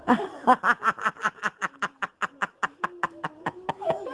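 Corn tortilla dough being patted flat between the palms by hand: a quick, even run of soft slaps, about four or five a second.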